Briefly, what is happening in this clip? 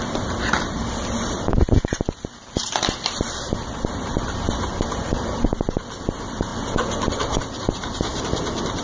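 Fingers pressing and peeling a small vinyl decal's transfer tape on a stand mixer's head, making crackling and a string of sharp clicks.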